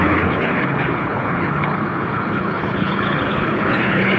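Mitsubishi Fuso diesel truck engine running as the truck creeps forward, growing gradually louder toward the end, with small motorbikes passing.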